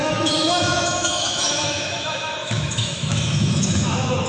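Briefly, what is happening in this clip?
Sounds of a basketball game in a gym: the ball bouncing on the hardwood court, shoes squeaking in short high chirps, and players calling out, all echoing in the large hall.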